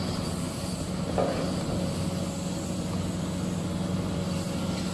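Diesel engine of a large Kobelco SK850 crawler excavator running steadily under load as it digs and loads, with a single knock about one and a half seconds in.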